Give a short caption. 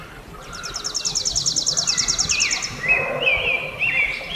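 Songbirds singing in forest.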